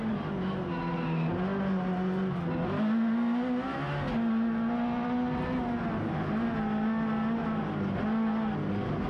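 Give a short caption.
Race car engine heard from inside the cockpit, held at high revs, with the revs dropping briefly a few times and climbing again as the car accelerates out of each slow section.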